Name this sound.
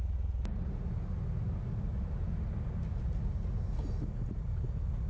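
rumble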